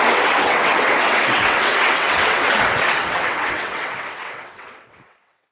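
Theatre audience applauding, steady clapping that fades away near the end.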